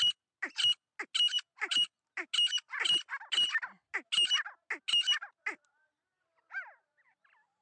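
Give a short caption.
Caged grey francolins (teetar) calling.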